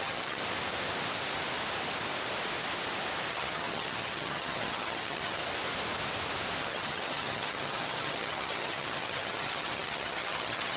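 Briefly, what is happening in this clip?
Steady rain falling on a road and rooftops: an even, unbroken hiss.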